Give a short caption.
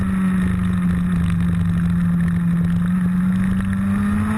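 Motorcycle engine heard from an onboard camera, its pitch rising and falling with the throttle through the bends.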